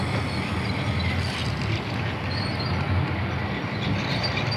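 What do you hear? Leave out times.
HO-scale model of the Argo Parahyangan train running along the layout track.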